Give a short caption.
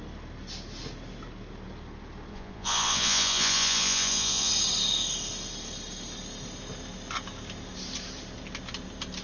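Diesel engine of a Marcopolo GV 1150 coach idling steadily, heard from the driver's cab.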